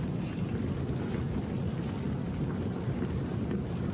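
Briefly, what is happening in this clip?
Large wooden bonfire burning: a steady low rushing of flames with frequent small crackles and pops throughout.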